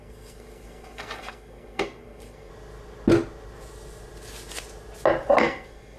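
Small hard plastic parts being handled: a few sharp clicks and taps, a heavier knock about three seconds in, and two quick clicks close together near the end.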